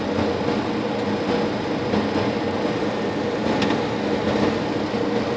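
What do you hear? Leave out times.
Steady flight-deck noise of a Boeing 737 on final approach: a constant rush of air with engine and air-conditioning hum.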